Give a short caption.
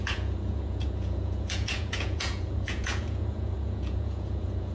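Tarot cards being shuffled and handled by hand.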